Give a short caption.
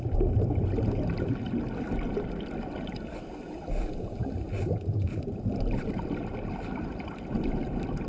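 A scuba diver's regulator breathing underwater.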